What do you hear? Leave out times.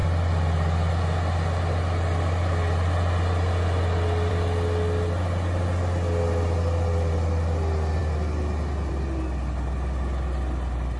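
Crawler bulldozer's diesel engine running hard as the dozer pushes soil with its blade, a steady low engine note.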